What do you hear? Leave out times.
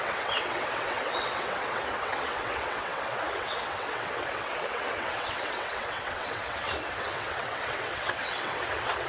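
Outdoor ambience: a steady even background hiss with scattered short, high bird chirps throughout.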